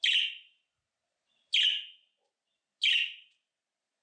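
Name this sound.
budgerigar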